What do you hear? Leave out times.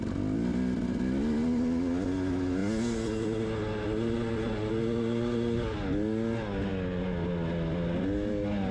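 Dirt bike engine revving hard and easing off again and again as it is ridden over sand, its pitch climbing and dropping with each burst of throttle.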